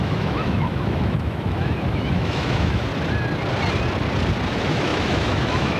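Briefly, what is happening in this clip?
Surf washing through the shallows with wind rumbling on the microphone, a steady noise throughout; faint distant voices over the top.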